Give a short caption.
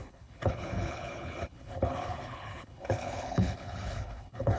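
Hand embroidery on denim stretched in a wooden hoop: a few sharp pops, irregularly spaced, as the needle punches through the taut fabric, with a soft rasp of thread being drawn through between them.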